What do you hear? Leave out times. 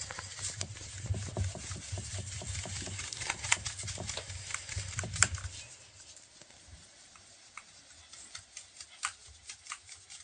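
Flour being scooped by hand from a metal storage bin into a metal basin.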